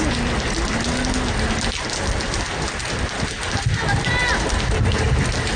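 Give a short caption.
Steady rain pattering, dense with small drop ticks. Distant shouting voices rise over it.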